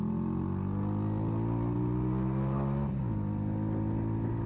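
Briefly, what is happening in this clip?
A 70cc motorcycle's single-cylinder four-stroke engine, fitted with an aftermarket exhaust, revving up under way.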